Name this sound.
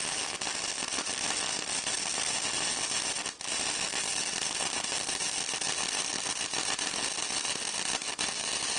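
welding arc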